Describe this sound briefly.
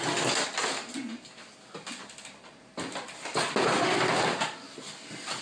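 Plastic and metal parts of a Dell PowerVault PV-122T tape autoloader clattering and knocking as they are handled.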